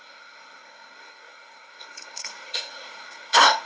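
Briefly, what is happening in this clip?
Metal clinks against a steel cake pan over a faint steady hum.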